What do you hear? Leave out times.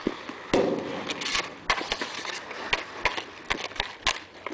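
Inline skate wheels rolling and scraping on asphalt, with many sharp clacks and knocks of hockey sticks striking the ball and the ground.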